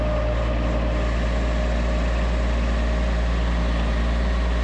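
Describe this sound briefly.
Skid steer loader's engine idling steadily, heard from the operator's seat.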